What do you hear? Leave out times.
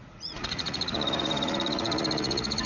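Alpine swifts calling: a few short chirps.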